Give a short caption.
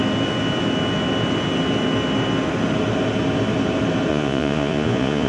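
Airliner engine noise heard from inside the cabin during the climb after takeoff.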